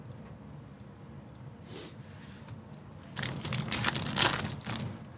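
A foil baseball-card pack being torn open by hand. About three seconds in, the wrapper crinkles and rips for nearly two seconds.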